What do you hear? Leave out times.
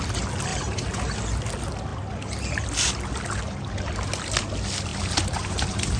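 Water sloshing and splashing along the shore over a steady low rumble.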